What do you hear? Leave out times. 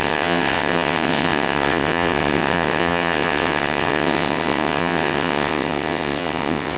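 Wheels of a heritage steam-hauled passenger train rolling on the rails, a steady rumble heard from an open carriage window.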